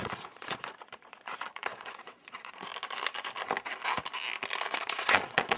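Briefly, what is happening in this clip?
Clear plastic blister pack and its cardboard backing being pried and torn open by hand.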